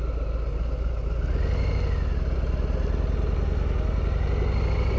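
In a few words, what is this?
motorcycle engine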